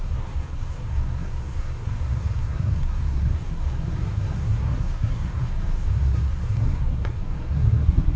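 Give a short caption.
Hot-air rework station blowing a steady stream of hot air, heard as a low rumble of air rushing, while it melts solder paste in an eMMC reballing stencil.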